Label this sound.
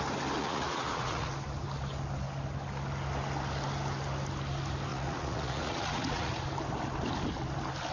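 sea waves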